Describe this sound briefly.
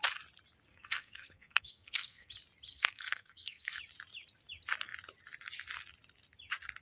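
Birds chirping.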